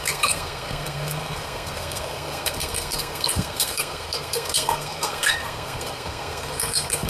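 Scissors snipping through wire mesh: runs of short, sharp metallic snips, a quick cluster at the start, a pause of about two seconds, then a longer run and a last few snips near the end.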